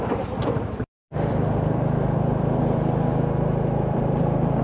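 Small motorcycle engine running steadily while riding, with road and wind noise. A short dropout to silence about a second in.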